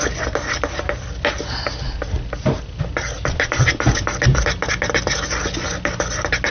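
Stick stirring a thick mix of glue, shaving cream and paint in a bowl: rapid, irregular scraping and clicking strokes against the bowl.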